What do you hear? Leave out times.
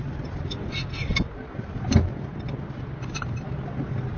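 Workshop noise: scattered light metallic clicks and clinks.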